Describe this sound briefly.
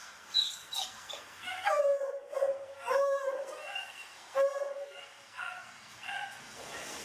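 Dog barking repeatedly in short, high calls.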